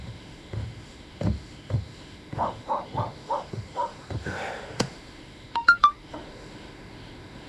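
Night ambience with a steady high insect drone. Over it come soft thumps like footsteps on wooden boards, then a quick run of five croak-like calls. About six seconds in, two or three sharp, high chirps are the loudest sounds.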